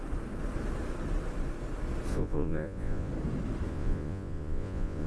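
Steady wind rushing over the microphone of a motorcycle riding at highway speed, with the road and engine noise buried under it.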